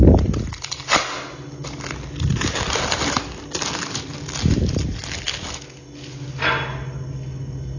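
Thin plastic wrapper crinkling and crackling in short bouts as it is peeled off a processed cheese slice. It opens with a dull thump, the loudest sound, and a sharp click follows about a second later.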